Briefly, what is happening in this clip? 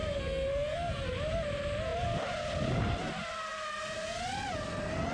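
Brushless motors and props of a 6S FPV racing quadcopter (Emax ECO II 2306 1700kv motors, Gemfan 51466 props) whining, the pitch wavering and jumping up sharply a few times as the throttle changes, with wind rush on the onboard camera.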